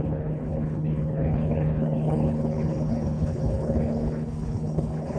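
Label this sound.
boat motor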